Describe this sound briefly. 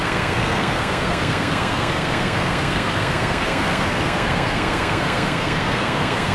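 Rushing river whitewater around a raft.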